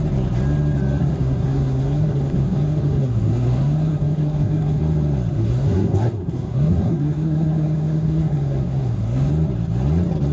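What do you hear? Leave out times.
Built, turbocharged 2JZ inline-six in a Lexus SC400 running at idle. Its speed keeps rising and falling unevenly.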